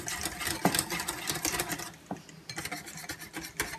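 Wire whisk beating a thick egg-and-flour batter in a ceramic bowl: rapid clicking of the wires against the bowl, thinning out about halfway through, with one sharper knock near the end.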